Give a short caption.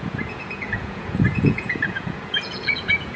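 Bald eagles calling: four or five bouts of thin, high chittering notes, each run stepping down in pitch. A low rumble runs underneath.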